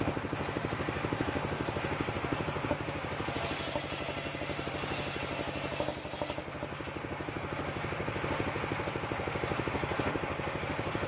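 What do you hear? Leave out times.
Engine-driven mobile circular sawmill running steadily, its large circular blade ripping waru wood into boards.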